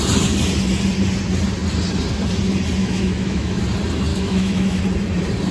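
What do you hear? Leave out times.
Freight train cars rolling past at trackside: a continuous rumble and clatter of steel wheels on the rails under a steady low hum.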